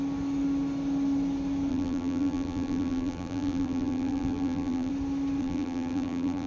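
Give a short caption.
Heavy diesel machinery running steadily: a concrete mixer truck with its drum turning to discharge down the chute, and a tracked excavator working beside it, together giving a steady droning hum.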